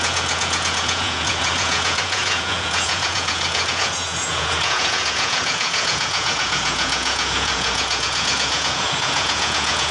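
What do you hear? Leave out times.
Crawler bulldozer's diesel engine running under load as it pushes soil, with a fast, even pulsing beat and its note shifting a few times.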